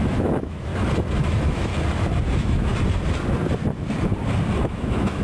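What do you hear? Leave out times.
Freight train cars rolling past close by: a steady rumble of steel wheels on the rails with repeated clacks.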